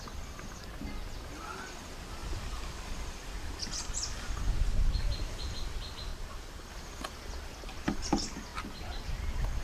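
Outdoor rural ambience: small birds chirping now and then over a low rumble that swells about halfway through and again near the end, with a few light clicks.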